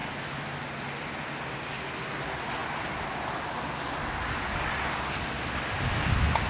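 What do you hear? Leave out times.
Outdoor ambience with a steady low hum, like distant traffic or an engine.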